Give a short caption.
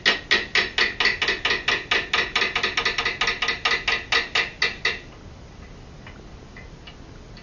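Hand hammer striking a side set held on the forged bear's head on the anvil.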